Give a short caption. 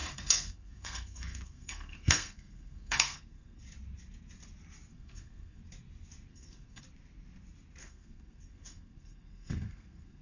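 Small objects being handled and set down on a desk: a brief rustle.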